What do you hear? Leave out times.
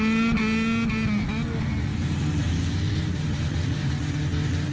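Car engine revved hard.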